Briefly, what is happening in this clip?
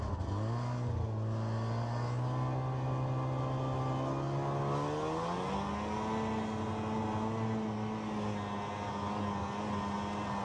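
Snowmobile engine under heavy load dragging a long green cedar log up a steep snowy hill.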